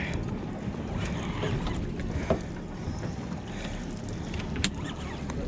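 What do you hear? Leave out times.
Steady rush of wind and sea around an offshore fishing boat, with scattered short clicks and knocks.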